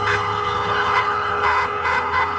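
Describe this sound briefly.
Several car horns honking at once and held down almost without a break, their tones overlapping as a line of cars drives slowly past, honking in celebration.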